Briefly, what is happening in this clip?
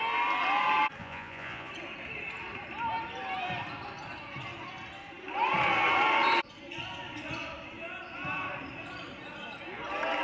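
Basketball game sound in a gymnasium: the ball bouncing on the hardwood, short squeaks from sneakers, and the voices of players and spectators echoing in the hall. Several louder stretches start and stop abruptly.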